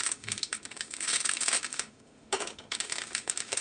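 Metallized anti-static bag crinkling and crackling as it is handled and opened by hand, with a brief pause about halfway. A single low thump comes near the end.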